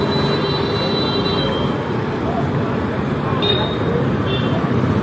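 Busy city-street traffic: motorcycles, scooters and auto-rickshaws running past with a steady engine hum, under the voices of passers-by. A few brief high-pitched tones and clicks cut through, about half a second in and again about three and a half seconds in.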